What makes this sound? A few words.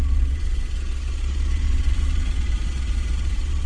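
truck engine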